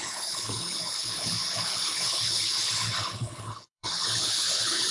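Steady airflow hiss of a hot-air rework station blowing over a laptop GPU's red underfill glue to soften it. The hiss cuts out briefly about four seconds in and then resumes.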